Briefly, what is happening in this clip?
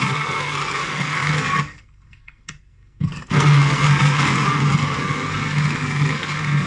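Hand-held Bamix immersion blender running steadily with its blade in a glass jug of raw apple and carrot pieces in water, chopping them into a smoothie.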